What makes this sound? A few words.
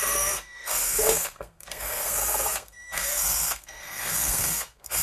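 power screwdriver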